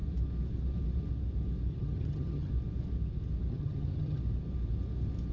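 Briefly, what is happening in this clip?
Steady cabin noise inside an Embraer 190 airliner on its descent to land: the engines and rushing airflow make a deep, even rumble.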